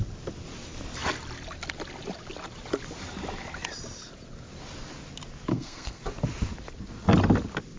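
Knocks and rustles of gear being handled on a plastic fishing kayak as a landing net holding a trout is lifted aboard. A louder thump comes nearly seven and a half seconds in, as the net is set down in the kayak.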